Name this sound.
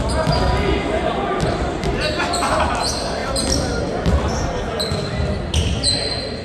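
volleyball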